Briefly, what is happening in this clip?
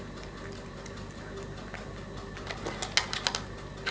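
Cat eating from a bowl: quiet, irregular crunching clicks.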